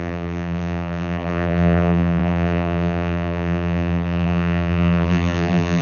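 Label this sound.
airplane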